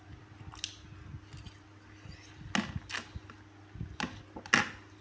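A stainless fork tapping and clacking against a plastic bowl as it is set down, four sharp taps in the second half, the last the loudest, over soft wet chewing of fruit.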